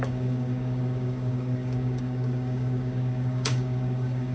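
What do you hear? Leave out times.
A steady electrical hum from a running kitchen appliance motor, with a few faint clicks scattered through it.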